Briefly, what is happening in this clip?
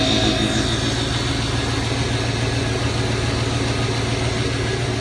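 Federal Signal TwinSonic Model 12 lightbar's type 1 rotator motor running, turning the lamps with a steady, continuous hum.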